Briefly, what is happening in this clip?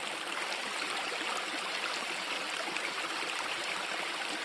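Mountain stream running: a steady, even rush of flowing water that does not let up.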